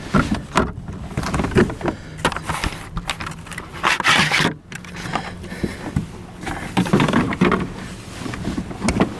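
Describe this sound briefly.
Intermittent knocks, bumps and rustles of fishing gear handled aboard a kayak.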